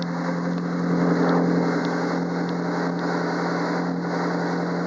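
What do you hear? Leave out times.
Ferrari 458 Challenge's V8 engine idling steadily, heard in the open cockpit.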